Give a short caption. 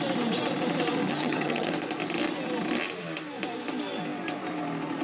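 Off-road motorcycle engine revving up and down in blips as the bike is worked over a tyre obstacle.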